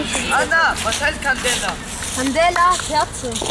cologne, stadtgarten, jugendliche an bank
stereofeldaufnahmen im september 07 nachmittags
project: klang raum garten/ sound in public spaces - in & outdoor nearfield recordings
stadtgarten, park an parkbank, 2 May 2008